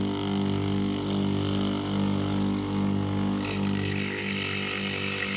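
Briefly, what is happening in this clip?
Bench grinder motor running with a steady hum.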